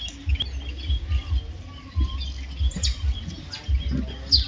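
High-pitched animal chirps and squeaks, with a few quick rising whistled calls in the second half, over a low uneven rumble.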